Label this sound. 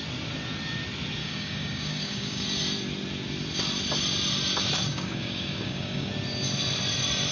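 motor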